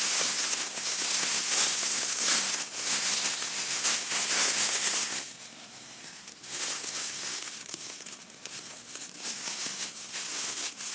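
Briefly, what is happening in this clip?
Packaging crinkled and scrunched by hand.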